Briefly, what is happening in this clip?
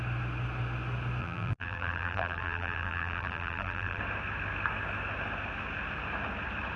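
A vehicle engine idling with a steady low hum.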